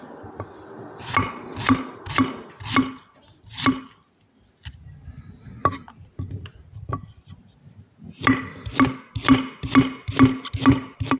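Kitchen knife chopping vegetables on a wooden cutting board: five sharp knife strikes at about two a second, a pause with faint handling, then about seven more strikes near the end as a carrot is sliced into rounds.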